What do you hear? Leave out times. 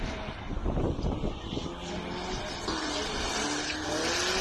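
BMW Cup race cars on a dirt and gravel track, engines revving hard with pitch falling and rising through gear changes.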